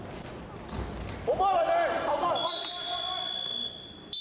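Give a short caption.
Referee's whistle in a sports hall.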